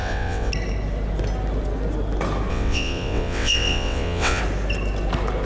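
Badminton rally: sharp cracks of rackets striking the shuttlecock, mixed with brief high squeaks of court shoes on the court mat. The loudest squeak comes about three and a half seconds in.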